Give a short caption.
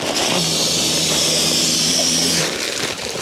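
Crinkly rustling of a Nemo Tensor insulated sleeping mat's nylon and its pump sack being handled and squeezed, in irregular loud bursts.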